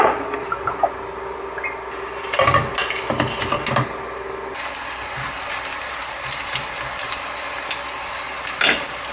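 Breaded pieces frying in shallow oil in a frying pan, a steady sizzle that comes in about halfway through. Light clicks and taps of wooden chopsticks against the pan, with a sharper click near the end.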